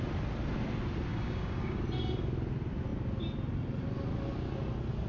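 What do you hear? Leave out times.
Busy street traffic: a steady rumble of engines, with several short, high horn toots scattered through.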